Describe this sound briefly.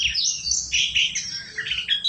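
Dense, continuous songbird chirping and warbling, many quick high notes tumbling over one another.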